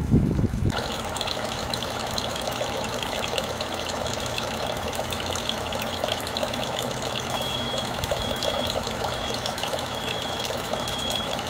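Water running and splashing steadily in a tank of young fish, starting about a second in after a brief low rumble.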